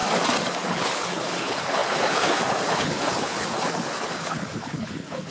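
Water churning and splashing in white foam against a boat's hull, a steady rushing wash, with a faint low hum of the boat's motor beneath it.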